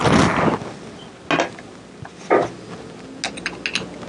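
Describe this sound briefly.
A screwdriver working the centre screw of a 1970s Kenmore sewing machine's belt pulley, with handling of the machine's parts.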